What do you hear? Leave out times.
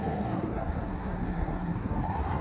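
Go-kart engine heard from the driver's seat at racing speed, its pitch rising slowly as it accelerates and falling away as it lifts off, several times over.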